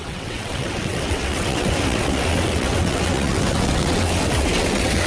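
Wind buffeting the microphone over rushing water: a loud, even rushing noise with a heavy rumble, growing steadily louder.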